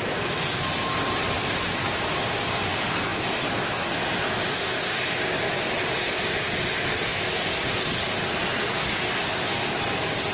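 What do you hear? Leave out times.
Boeing 787-9 jet engines at takeoff power, heard from a distance as a steady rushing jet noise through the takeoff run and the climb-out.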